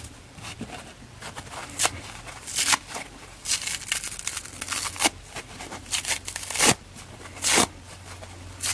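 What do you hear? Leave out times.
Dry kitchen sponge's soft pink foam torn by hand into small chunks.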